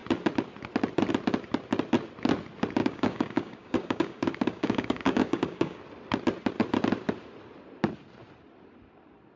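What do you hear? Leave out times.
Aerial fireworks display.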